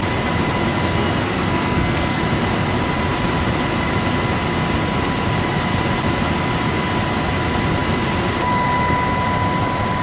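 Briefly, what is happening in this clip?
Cabin noise of an SH-60 Seahawk helicopter in flight with the door open: a steady roar with a steady high whine.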